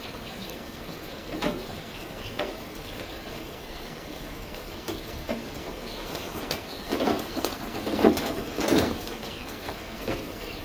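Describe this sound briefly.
Eating by hand: wet chewing and lip-smacking, with fingers squelching through curry-soaked rice, as a run of small irregular clicks.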